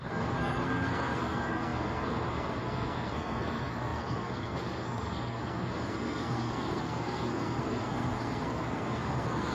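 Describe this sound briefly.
Steady outdoor background noise, a continuous rumble and hiss with no distinct events.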